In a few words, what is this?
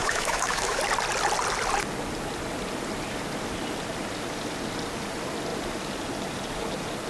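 stream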